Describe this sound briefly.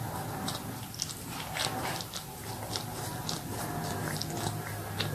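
A Pekingese licking its front paw.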